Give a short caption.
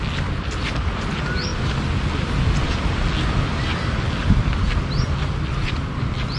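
Wind buffeting a handheld camera's microphone with an uneven low rumble while walking outdoors, with many short high chirps from small birds scattered throughout.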